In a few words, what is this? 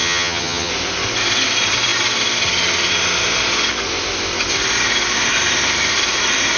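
power tool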